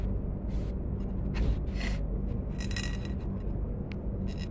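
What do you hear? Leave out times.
Eating by hand from a ceramic plate: small scattered clicks and a few light clinks as fingers pick up rice and fish, with quiet chewing, over a steady low room hum.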